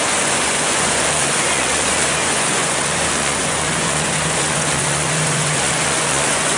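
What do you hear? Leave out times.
Whitewater river rapids rushing, a steady, even noise of churning water.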